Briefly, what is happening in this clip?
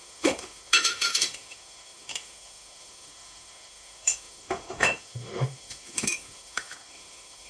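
Food sizzling in a stainless steel pot, with the clinks and knocks of a metal spoon against the pot as it is stirred.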